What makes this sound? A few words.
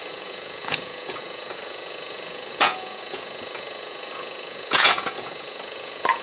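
log splitter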